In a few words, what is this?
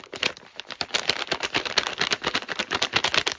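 snack packaging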